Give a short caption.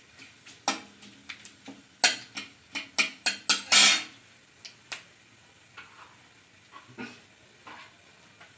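Metal spatula scraping and clinking against a metal kadai while stirring whole spices frying in hot mustard oil, with a light sizzle underneath.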